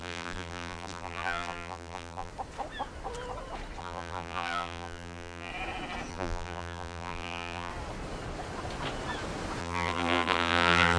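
Farmyard poultry calling in several short bursts, with a swelling rush of noise in the last second or so.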